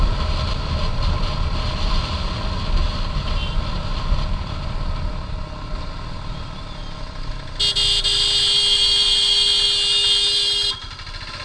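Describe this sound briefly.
Suzuki Gixxer SF single-cylinder motorcycle riding through city traffic.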